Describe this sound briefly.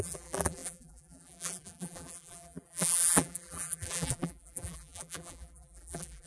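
Handling noise from a phone being held and moved by hand: irregular scraping and rustling as fingers rub over it.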